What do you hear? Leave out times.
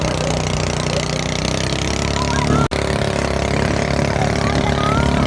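Small motorboat's engine running steadily at speed, heard from aboard, with wind on the microphone and water rushing past the hull. A short loud burst.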